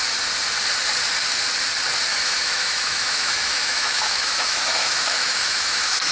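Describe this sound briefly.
Sliced king oyster mushrooms, carrots and chives sizzling in a hot frying pan while being stirred with a wooden spatula, with a few light knocks.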